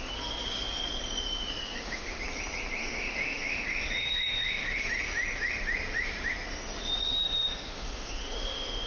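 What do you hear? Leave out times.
Forest ambience with several birds calling over a steady hiss.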